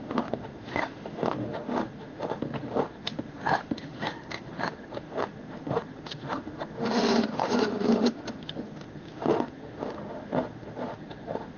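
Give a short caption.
Dry clay chunks bitten and chewed close to the microphone: a fast, irregular run of sharp crunches and crackles.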